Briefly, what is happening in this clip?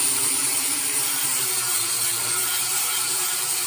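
Angle grinder with a flap wheel grinding down the rough cut edges of a steel ring, running steadily with a high whine.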